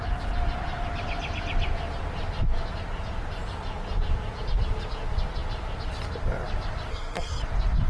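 Outdoor summer ambience of insects trilling and buzzing, with a low rumble of wind on the microphone. Near the end comes one sharp click as a blitz chess move is played.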